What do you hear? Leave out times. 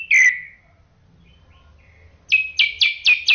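Orange-headed thrush singing two loud phrases of quick, sharp chattering and whistled notes.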